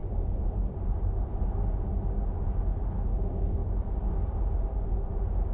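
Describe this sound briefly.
Steady tyre and wind noise inside the cabin of a Tesla Model 3 electric car cruising on the motorway at about 110 km/h, a low rumble.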